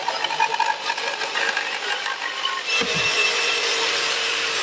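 Mafell P1cc 900 W jigsaw cutting a long straight cut through chipboard along a guide track. The sound changes about three seconds in to a steadier hiss.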